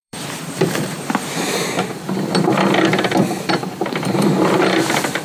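Snowblower wheel, axle and drive gear being turned by hand, with metal rattling and a few irregular sharp clicks. The axle spins free of the gear because its hi-pro key has dropped out.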